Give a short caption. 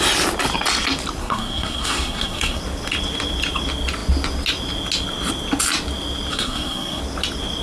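A person chewing and biting pieces of chicken curry, skin-on meat eaten by hand, with many short wet mouth clicks and smacks scattered throughout. A faint high steady whine comes and goes in the background.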